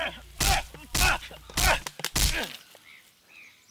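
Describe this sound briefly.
Fight-scene punch and kick sounds.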